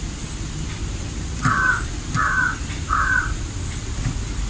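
A crow cawing three times in quick succession, each call short and evenly spaced.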